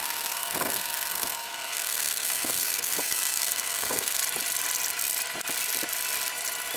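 Hand sanding of a bare maple bass fingerboard with a long sanding block, a rasping hiss in quick back-and-forth strokes, the turns marked by light knocks about one or two times a second.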